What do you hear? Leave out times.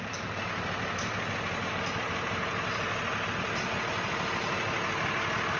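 Dodge semi truck's engine idling steadily, with a strong low rumble.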